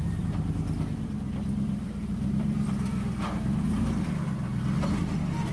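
Full-size Chevy 4x4 pickup's engine running steadily under load as the truck crawls up a rocky ledge, its pitch rising and falling a little with the throttle.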